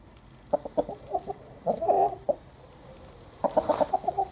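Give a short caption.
Chicken clucking in two runs of quick, short clucks.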